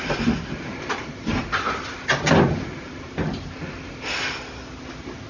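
A front-loading clothes dryer's drop-down door being opened and handled: a string of knocks and clunks, the loudest about two and a half seconds in.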